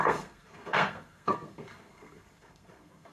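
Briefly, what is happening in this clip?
Hand-trimming the cheeks of a timber bridle joint: a few sharp knocks.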